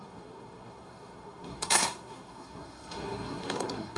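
Kitchen clatter: a sharp knock about halfway through as the hot-sauce bottle is set down, then a rustling noise that builds near the end.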